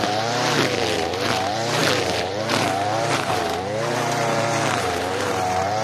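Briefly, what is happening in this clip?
Alpina Star 55DP two-stroke petrol brushcutter running at high revs while its 3 mm square nylon line cuts through tall grass.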